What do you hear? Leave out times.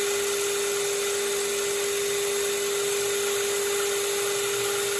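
Electric hand drill running at a steady speed as the drive of a homemade wood lathe, a constant motor hum, with sandpaper rubbing against the spinning wooden stick as it is sanded smooth.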